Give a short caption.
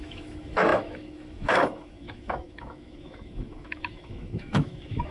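Cast net being handled and gathered up on the boat.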